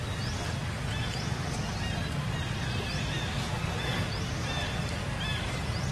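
Outdoor ambience: a steady low rumble with short, high, rising chirps repeating about once a second.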